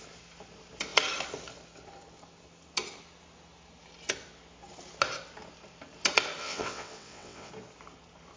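Long-handled metal spoon stirring diced vegetables in a stainless steel stockpot, with several sharp clinks of the spoon against the pot.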